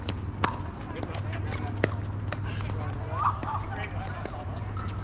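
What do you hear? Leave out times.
Pickleball paddles striking a plastic pickleball: many short, sharp pops at irregular intervals throughout. A steady low rumble and brief voices run underneath.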